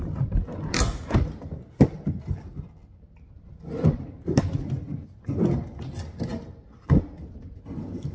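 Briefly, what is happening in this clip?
Red plastic tail light panel from a 1997 Lincoln Mark VIII being handled and shifted about: irregular knocks, clicks and scrapes.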